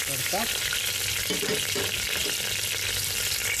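Sliced ginger, garlic and green chillies sizzling in hot oil in a pressure cooker, a steady frying hiss. The sound drops out for an instant near the end.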